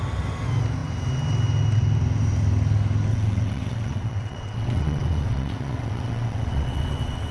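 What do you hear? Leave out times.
Electric ducted fan of a model jet running at low throttle as it taxis, a thin high whine over a heavy low rumble.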